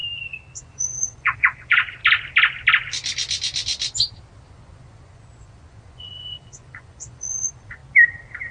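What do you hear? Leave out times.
Thrush nightingale singing.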